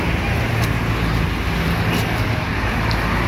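Street traffic with a motor vehicle's engine running close by, a steady low hum.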